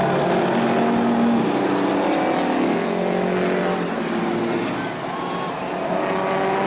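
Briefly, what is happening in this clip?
Engines of several racing semi-truck cabs running hard together around a dirt oval, several engine notes at once, shifting in pitch as the trucks race.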